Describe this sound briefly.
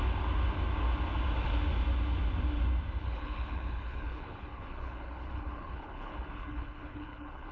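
Motorcycle engine running while riding, heard from the bike itself as a steady low rumble with road noise.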